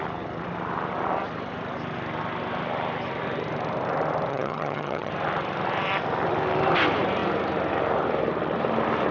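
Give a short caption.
A rally car's engine approaching on a stage.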